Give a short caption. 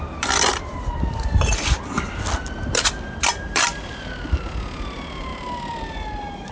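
An emergency-vehicle siren wailing.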